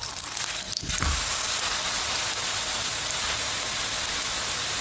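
Pancake batter frying in hot oil in a nonstick pan: a steady, loud sizzle. A few low knocks come early as the spatula works under the pancake. The sizzle gets louder and brighter about a second in, then cuts off suddenly near the end.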